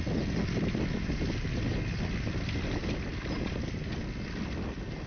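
Wind buffeting the microphone with a low rumble, from riding a bicycle that tows a loaded trailer along a paved path.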